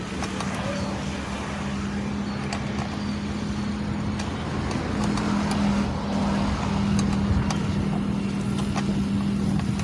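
Steady hum of a motor vehicle engine running nearby, over road traffic noise, growing a little louder about halfway through.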